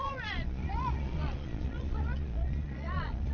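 Wind buffeting the microphone in a steady low rumble, with girls' voices calling out across the field in short high shouts throughout.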